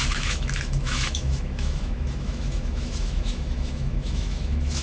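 Eating sounds: a paper burger wrapper rustling and faint chewing, in a few short scratchy rustles over a low room hum.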